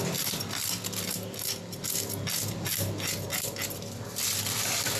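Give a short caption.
Knife scaling a small tilapia on a wooden chopping block.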